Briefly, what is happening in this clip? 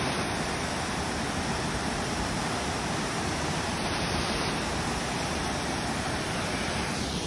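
Steady rushing of water from Dudhsagar Falls, a large four-tiered waterfall.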